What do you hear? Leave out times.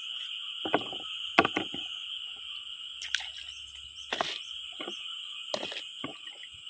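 A steady, high-pitched chorus of calling frogs and insects, with scattered sharp clacks of freshwater mussel shells knocking together as they are handled and moved into a basket.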